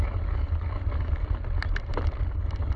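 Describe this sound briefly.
Mountain bike riding fast down a dirt and gravel forest trail: wind buffeting the microphone as a heavy rumble, tyres on the dirt, and frequent clicks and clatters as the bike rattles over bumps.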